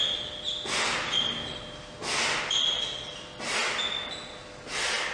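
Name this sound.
breathing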